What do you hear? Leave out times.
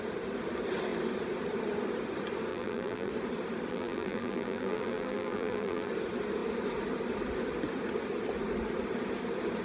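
A mass of honeybees buzzing steadily around an open hive, a low even drone.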